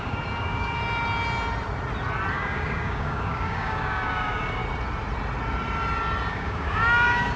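Twin electric motors and propellers of a Sky Hunter 230 RC flying wing whining in flight, the pitch rising and falling as the throttle is varied to steer. Near the end it is louder for a moment as the plane passes close.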